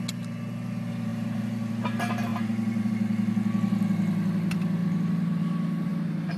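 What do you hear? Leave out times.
Lamborghini Gallardo's V10 engine idling steadily.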